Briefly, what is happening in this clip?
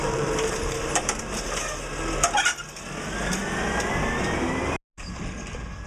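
Peterbilt 320 garbage truck's diesel engine running hard as the Curbtender automated side arm hydraulically lifts and dumps a recycling cart.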